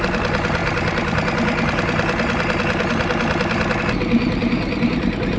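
Small outboard motor on a one-person skiff running steadily at trolling speed. A higher, even rhythmic whir over it stops about two-thirds of the way through.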